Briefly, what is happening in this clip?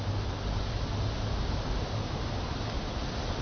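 Steady wind noise rumbling on the microphone over the wash of ocean surf. The distant jet is not audible through it.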